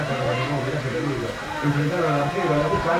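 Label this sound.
voices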